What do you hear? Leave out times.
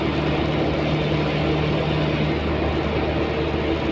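Vehicle cruising at expressway speed, heard from inside the cabin: a steady engine drone under continuous tyre and road noise.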